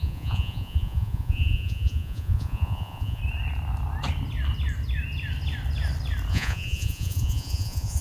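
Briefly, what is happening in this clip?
Outdoor chorus of small animals calling.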